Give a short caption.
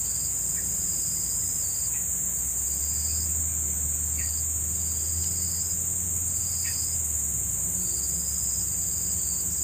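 Steady insect chorus.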